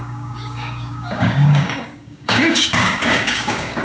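A sharp, loud knock about two and a half seconds in, followed by about a second of clattering with several smaller knocks.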